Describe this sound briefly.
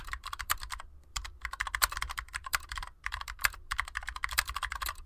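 Fast, continuous typing on a 60% mechanical keyboard with clicky blue Alps SKCM switches, DCS-profile keycaps and an aluminium case: a dense stream of sharp key clicks, broken by a few brief pauses.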